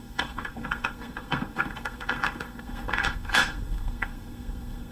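Hard plastic toy parts clicking and clattering as a plastic pizza pan is fitted onto a Play-Doh toy cheese grater, with one sharp click about three and a half seconds in.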